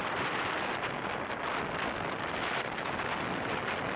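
Storm wind gusting across the microphone, over rough surf washing onto the beach.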